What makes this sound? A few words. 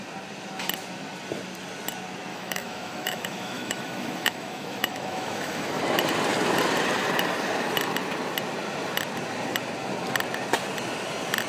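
necklace pendant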